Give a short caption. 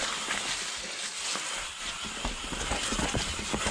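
Mountain bike riding down a rough, rocky trail: tyres rumbling and the bike clattering over rocks and roots.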